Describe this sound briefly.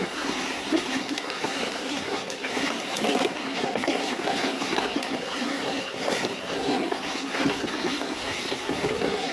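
Mountain bike rolling along a dirt singletrack: a steady rush of tyres on dirt with scattered rattles and knocks from the bike over small bumps.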